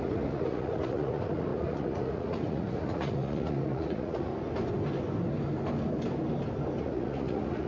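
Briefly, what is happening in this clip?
Taipingshan Bong Bong narrow-gauge forest train running steadily, heard from on board.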